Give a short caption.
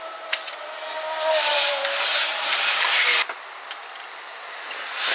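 Rubbing and scraping noises in several stretches.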